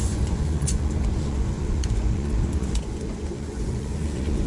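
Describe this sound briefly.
Airliner cabin noise during the ground roll after landing: a steady low rumble of engines and wheels on the concrete, with a constant hum and occasional light clicks.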